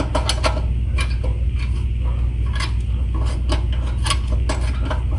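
Phillips screwdriver loosening the throttle stop screw on a Predator 212cc engine's throttle linkage: irregular small metal clicks and scrapes, several a second, over a steady low hum.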